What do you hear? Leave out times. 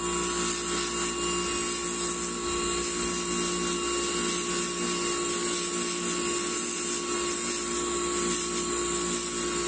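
Electric motor driving an abrasive polishing wheel on a tapered spindle, running with a steady whine while a steel part is held against it and ground, throwing sparks. This is the polishing of the steel before bluing.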